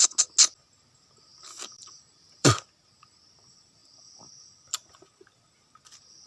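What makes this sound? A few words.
insects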